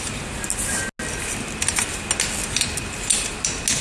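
Small metallic clicks and taps as the steel tubes and fittings of a folding pull-up stand are handled and a metal pin is fitted into a hole in a frame tube; a scatter of sharp ticks in the second half, a few of them louder.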